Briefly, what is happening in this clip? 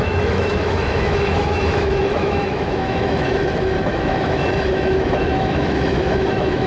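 Long freight train of covered hoppers and tank cars rolling past, a steady loud rumble of the cars and their steel wheels on the rails.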